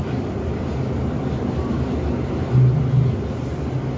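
Steady low background rumble, with a brief louder low thump about three seconds in.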